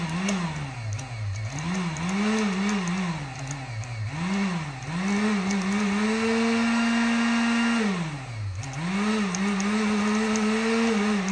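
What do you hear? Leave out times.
1500-watt heat gun's fan motor running with its pitch wobbling rapidly and sagging deeply several times, as a loose hot wire is made to arc at the receptacle and keeps interrupting its power, with sharp crackles from the arc. The motor keeps running throughout: the combination AFCI breaker feeding it is not tripping on the series arc.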